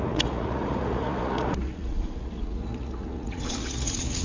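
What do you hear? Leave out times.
Wind rumbling on the microphone and lake water lapping at the boat.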